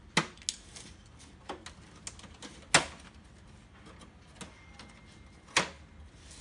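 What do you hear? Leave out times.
Plastic housing of an HP LaserJet M135a printer clicking and snapping as its cover is worked loose with a screwdriver and a prying tool. About a dozen sharp clicks come at irregular intervals, some in quick pairs.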